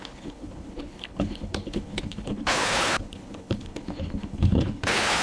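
Handling noise from a camera being picked up and carried: an irregular run of clicks, knocks and rustles. Two abrupt half-second bursts of static hiss cut in, about two and a half seconds in and near the end.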